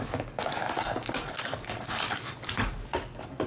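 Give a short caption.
Small cardboard trading-card box being opened and its cards slid out and handled.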